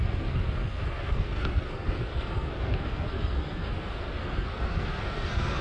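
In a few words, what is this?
wind noise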